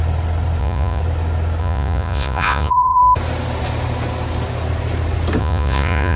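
BMW E39 engine idling with a steady low hum, checked for air pressure at a port during a test for a blocked EGR passageway. About three seconds in, a short single-pitch edit bleep cuts out all other sound for under half a second.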